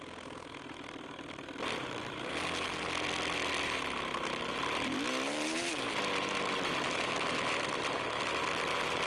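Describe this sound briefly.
Suzuki LT-Z250 quad's single-cylinder four-stroke engine revving up and down while being ridden, with two louder stretches under throttle.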